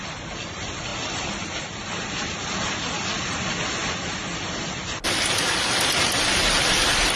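Heavy storm downpour, a steady dense hiss of rain. About four and a half seconds in it cuts to a second recording of the downpour, louder and brighter.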